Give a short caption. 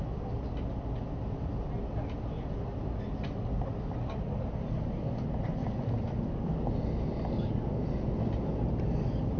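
Steady low rumble inside a Shinkansen carriage as the train moves slowly alongside a station platform.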